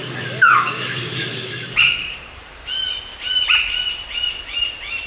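A bird calling a series of short, repeated whistled notes that come faster and faster, starting about one and a half seconds in. Before that there is a low steady hum and a single loud falling whistle.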